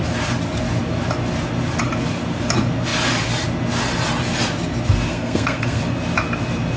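Rolling pin working a potato-stuffed paratha dough on a floured wooden board: faint soft rubbing swishes with a few light taps.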